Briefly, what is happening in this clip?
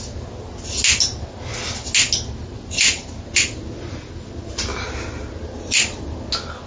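Scissors cutting a thick lock of hair, with about five crisp snips at uneven intervals.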